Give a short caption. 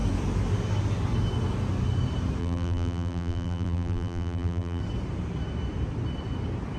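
City street traffic.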